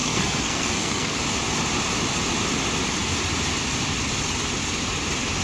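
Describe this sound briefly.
Wheel loader's diesel engine running as it works, over a loud, steady mechanical noise from the crushing yard's machinery.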